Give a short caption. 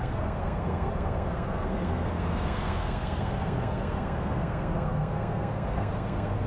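Steady low engine rumble and road noise from a vehicle driving along a street.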